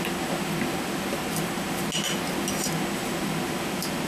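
Light clicks and taps of small flush cutters working at wires in a 3D-printed plastic case, the sharpest a quick double click about two seconds in, over a faint steady hum.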